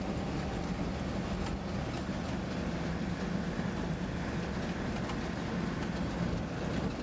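Ford diesel pickup truck driving, its engine running steadily under a constant rumble, with a few light knocks scattered through.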